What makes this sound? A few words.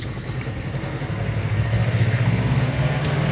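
vehicle engine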